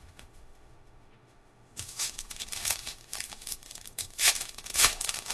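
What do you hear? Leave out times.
A foil trading-card pack wrapper being torn open and crinkled in the hands.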